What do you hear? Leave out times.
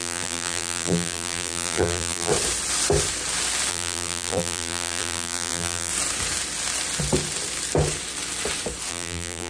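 Sliced bell peppers and onions sizzling on a hot electric griddle, with scattered clicks and scrapes of a utensil stirring them.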